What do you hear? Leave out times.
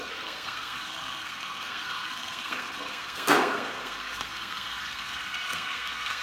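Vertical slow juicer running steadily, its motor and gearbox whirring as the auger crushes celery fed down the chute. A few sharp cracks break through as the stalks are crushed.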